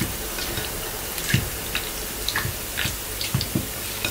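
Raw chicken pieces being stirred in a soy sauce marinade in a ceramic bowl: faint, irregular wet squelches with a few small clicks of the utensil.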